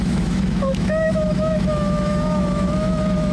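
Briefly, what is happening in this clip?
Steady low drone of a car ferry's engines heard from the open deck as the ship gets under way.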